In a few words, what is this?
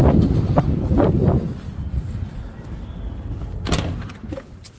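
wind, door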